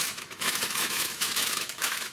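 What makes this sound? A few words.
parchment paper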